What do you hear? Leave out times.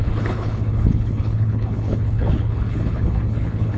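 Small fishing boat's engine running steadily with a low, even hum.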